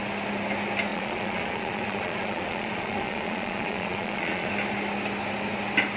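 Pan of salted water at a rolling boil with carrot pieces in it, bubbling steadily over a steady low hum. Two faint clicks, about half a second in and near the end.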